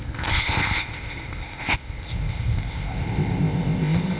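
A few sharp knocks of the camera being handled on its mount in the first two seconds, then the ski boat's engine rising in pitch and settling into a steady run as it tows a water-skier.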